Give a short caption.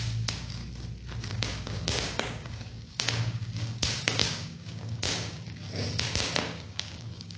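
Bubble wrap squeezed between fingers.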